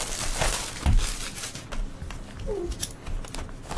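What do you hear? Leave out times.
Plastic shrink wrap on a sealed box of trading cards crinkling and tearing as it is slit with a pen and stripped off, in irregular crackly bursts.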